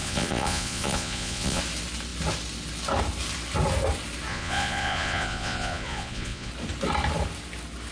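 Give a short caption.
A spatula scraping and knocking against a skillet as fried rice is stirred, over a quiet sizzle.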